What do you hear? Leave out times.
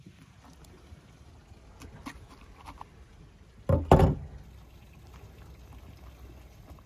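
Wet handling sounds of a raw whole lamb carcass being worked by hand and seasoned with a spoon: a few soft clicks.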